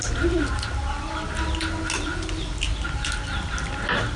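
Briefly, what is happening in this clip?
Wet chewing and gnawing on spicy pickled chicken feet.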